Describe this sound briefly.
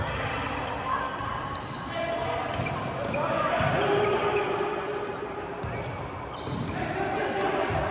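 Volleyball rally in a large, echoing gym: the ball is struck with sharp slaps.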